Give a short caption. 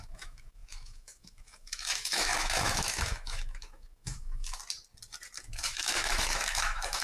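Trading-card pack wrappers being torn open and crinkled, one after another, with the cards handled between them.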